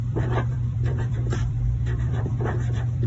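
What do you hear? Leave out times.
A pen scratching on paper in short, irregular strokes as words are handwritten on a worksheet, over a steady low hum.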